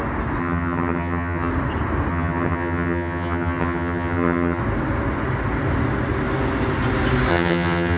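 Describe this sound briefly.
Steady outdoor background rumble of distant traffic.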